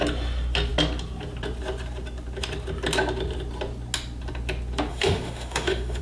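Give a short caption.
Long hex key turning M5x14 screws through the hole in a printer's carry handle: irregular light clicks and ticks as the key works in the screw heads, over a low steady hum.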